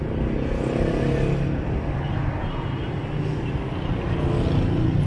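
Street traffic in heavy rain: vehicles passing on a wet road, with one engine passing about a second in, over a steady wash of rain.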